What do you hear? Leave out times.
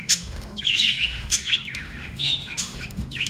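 Budgerigars chirping and chattering in quick, warbling runs of short calls, in bursts with brief pauses between, over a steady low hum.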